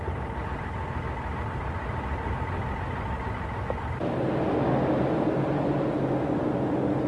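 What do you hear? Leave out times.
Motor vehicle engine running steadily.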